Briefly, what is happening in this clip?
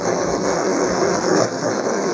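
Steady, loud static hiss from a homemade FM crystal radio with no station coming through clearly.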